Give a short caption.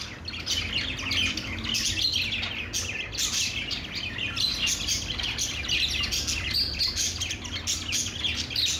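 A flock of budgerigars singing and chattering together: an unbroken stream of quick, overlapping high chirps and warbles.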